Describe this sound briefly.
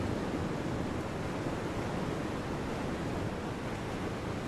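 Ocean surf breaking on rocks.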